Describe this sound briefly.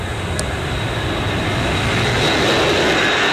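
Airbus A321-211 jet airliner's twin turbofan engines at takeoff power: a loud, steady rushing roar.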